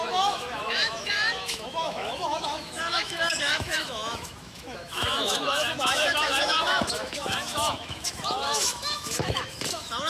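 Dodgeball players shouting and calling over one another, with a rubber dodgeball bouncing and smacking on the hard court a few times, the sharpest hits about a third of the way in and just before the end.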